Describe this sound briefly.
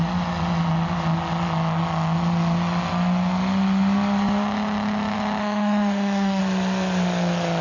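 Diesel pickup truck engine running steadily.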